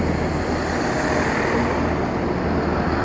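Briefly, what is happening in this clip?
Class 166 Turbo diesel multiple unit running slowly past close by as it draws into the platform: a steady low engine drone with rolling wheel and track noise.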